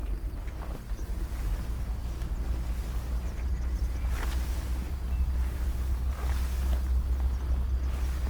path of seasons, vineyard, piramida - uphill walk through high grass, breathing
Maribor, Slovenia, 29 May 2014